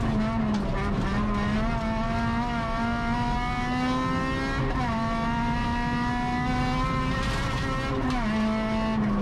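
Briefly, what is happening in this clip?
Honda Civic VTi rally car's four-cylinder VTEC engine heard from inside the cabin under hard acceleration.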